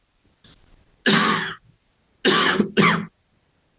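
A man coughing: a single cough about a second in, then two quick coughs close together.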